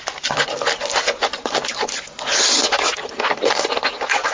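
Close-miked wet chewing and smacking of saucy boneless chicken feet: a quick, irregular run of mouth clicks and smacks, with a brief breathy hiss a little past halfway.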